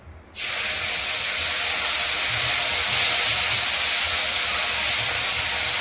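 Wet paste of cumin, ginger and chilli hitting hot oil in a kadai, sizzling: a steady hiss that starts suddenly about half a second in as the masala begins to fry.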